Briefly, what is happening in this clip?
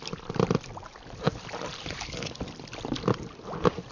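Water splashing and trickling around a small boat, with scattered light knocks and clicks from the hull and gear.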